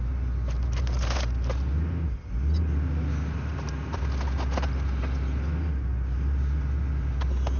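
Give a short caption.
An engine running steadily with a low rumble, with a few sharp clicks and knocks over it.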